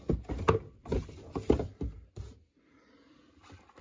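Unboxing noises: polystyrene foam end caps and cardboard box knocking and scraping as a boxed UPS in its plastic bag is pulled out. The knocks come thick for the first two and a half seconds, then give way to a faint rustle.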